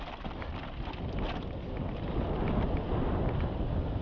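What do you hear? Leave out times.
Wind buffeting the microphone of a rider-mounted action camera as a mountain bike descends a rocky dirt trail, with the tyres crunching over dirt and stones and the bike clattering over bumps.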